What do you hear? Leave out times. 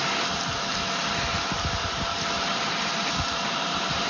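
Vacuum cleaner running steadily with a steady whine, its hose wand sucking dust out of the cloth outer bag of a Sanitaire upright vacuum.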